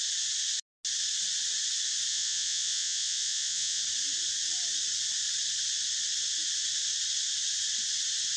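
Steady, loud drone of an insect chorus, cutting out completely for a moment about half a second in. A few faint short squeaks sound underneath it.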